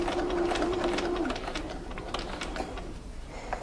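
Bernina sewing machine stitching slowly, its motor hum fading out about one and a half seconds in, leaving faint clicks.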